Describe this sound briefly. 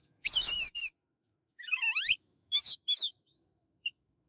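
Oriental magpie-robin singing a loud, varied run of short phrases: clear whistles, chirps and sweeping notes, some buzzy trills held near one pitch, with brief pauses between phrases.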